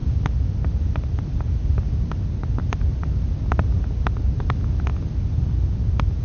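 Wood fire in a stone fire ring crackling, with irregular sharp snaps and pops, several a second, over a low steady rumble.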